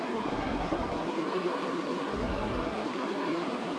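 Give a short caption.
Shallow mountain stream running over rocks, a steady rush of flowing water, with a few soft low bumps on the microphone.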